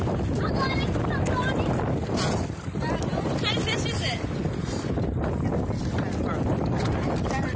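Wind rumbling steadily on a phone microphone, with sea water sloshing around people wading, and indistinct voices.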